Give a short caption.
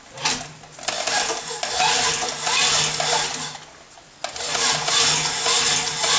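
Claes open-arm industrial sewing machine stitching the seam at the bottom of a boot zipper. Its motor hums under rapid, even needle strokes.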